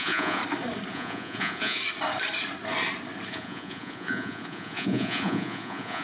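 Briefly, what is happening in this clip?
A ladle stirring potatoes in a large aluminium pot.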